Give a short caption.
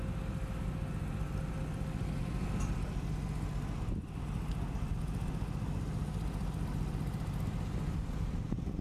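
Kobelco 7055 crawler crane's diesel engine running steadily under load as it hoists a long rebar cage upright.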